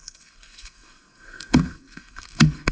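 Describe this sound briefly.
A curved knife chopping into the dry wood and bark of an old tree trunk.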